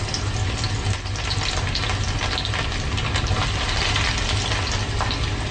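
Chopped onion frying in hot oil in a kadai to make onion-infused oil: a steady sizzle with many small scattered pops.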